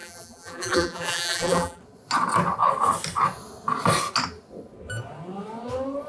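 Clicks and knocks of a portafilter being handled and locked into an espresso machine, then, about four and a half seconds in, the machine's pump starts with a whine that rises steadily in pitch as the shot begins.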